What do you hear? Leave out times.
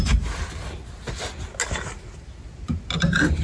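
A few faint, scattered clicks and taps of metal parts being handled: the steering column's lock plate being wiggled loose on the steering shaft.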